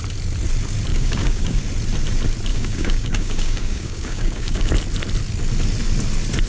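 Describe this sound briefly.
Mountain bike riding fast down a dirt singletrack: wind rushing over the microphone, tyre noise on the dirt, and the bike rattling with frequent clicks and knocks.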